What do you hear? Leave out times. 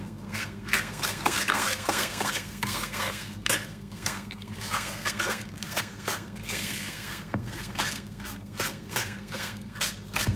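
Wooden spoon stirring and scraping a stiff suet dough of flour, dried fruit, egg and milk in a plastic mixing bowl, in repeated quick strokes.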